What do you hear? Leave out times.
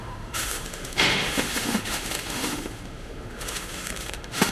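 Supermarket ambience: indistinct voices and the steady low rumble of a wire shopping cart being pushed, with sharp clatters from the cart.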